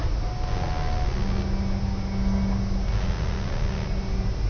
Ascolto il tuo cuore, città. I listen to your heart, city. Several chapters **SCROLL DOWN FOR ALL RECORDINGS** - Summer afternoon with cello in background in the time of COVID19 Soundscape
"Summer afternoon with cello in background in the time of COVID19" Soundscape
Chapter CXV of Ascolto il tuo cuore, città. I listen to your heart, city
Tuesday, July 7th 2020, one hundred-nineteen day after (but day sixty-five of Phase II and day fifty-two of Phase IIB and day forty-six of Phase IIC and day 23rd of Phase III) of emergency disposition due to the epidemic of COVID19.
Start at 7:31 p.m. end at 8:21 a.m. duration of recording 50’00”